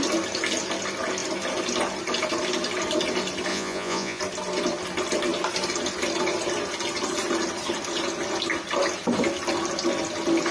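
Battered chicken pieces deep-frying in hot oil in a wok: a continuous sizzle with fine crackling. It is briefly louder about nine seconds in.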